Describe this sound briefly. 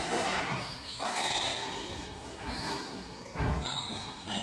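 Squash rally.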